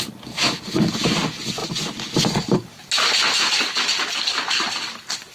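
Plastic shaker cup being capped and shaken: scattered taps and rattles of the lid and cup, then about two seconds of steady sloshing as pre-workout powder is mixed into water.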